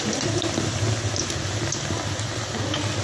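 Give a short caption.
Gram-flour-battered eggplant slices deep-frying in hot ghee in a karahi: a steady sizzle with many irregular sharp crackles.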